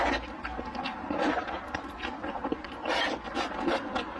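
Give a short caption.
Slurping and chewing of thick sweet potato starch noodles: many short wet clicks, sucks and smacks at an irregular pace, with louder slurps here and there.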